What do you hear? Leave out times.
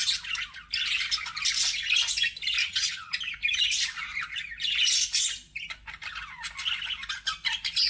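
Budgerigars chattering and warbling almost without break, with squawks and chirps mixed in and a few short pauses.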